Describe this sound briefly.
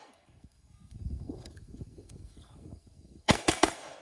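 Pistol shots fired at a target. They come in quick groups of three or four.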